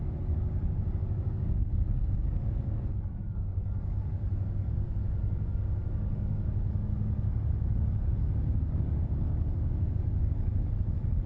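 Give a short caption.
Steady engine and road rumble of a Mack CXU613 semi-tractor heard from inside the cab while cruising.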